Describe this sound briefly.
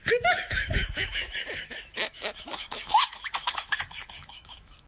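Laughter.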